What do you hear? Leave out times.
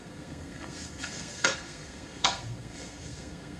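Plastic dishes and food containers clicking and knocking as they are handled: a few sharp taps.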